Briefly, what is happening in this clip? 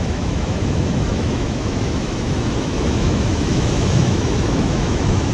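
Ocean surf breaking and washing over a rocky shore in a steady rush, with wind buffeting the microphone.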